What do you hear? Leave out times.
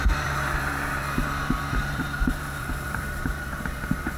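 Dirt-bike engines running faintly at a distance, their pitch wavering slowly up and down over a steady low hum, with scattered short knocks and clicks.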